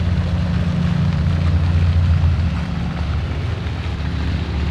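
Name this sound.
wind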